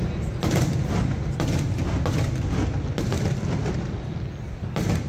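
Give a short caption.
Aerial fireworks bursting overhead.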